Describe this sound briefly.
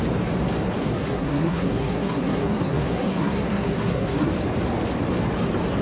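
Rubber-processing machinery running steadily in a workshop, a loud continuous mechanical din made of many small rapid clicks.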